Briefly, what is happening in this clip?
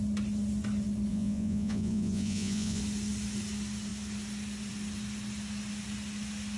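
Onions and peppers sizzling on a hot flat-top griddle over a steady low hum.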